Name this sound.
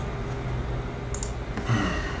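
computer mouse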